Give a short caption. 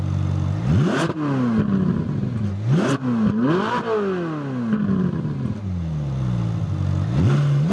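Ferrari 458 Spider's 4.5-litre flat-plane-crank V8 revved repeatedly in park: about a dozen quick blips, each climbing sharply and dropping back to idle, some set off with a sharp crack.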